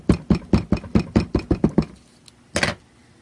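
Memento ink pad tapped repeatedly against a rubber stamp on an acrylic block to ink it, quick light taps about five a second for two and a half seconds, then a brief scuff near the end.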